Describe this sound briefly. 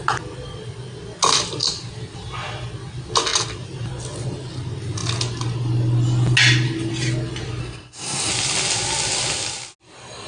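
Whole spices and curry leaves dropping into a stainless steel mixer grinder jar: a scatter of sharp clicks and taps as spoonfuls land on the metal.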